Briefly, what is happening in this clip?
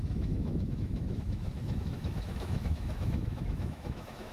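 Narrow-gauge steam train passing: a low rumble as the locomotive approaches.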